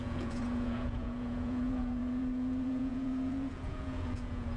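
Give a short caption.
BMW E30 325i's 2.5-litre straight-six at high revs, heard from inside the cabin under hard acceleration.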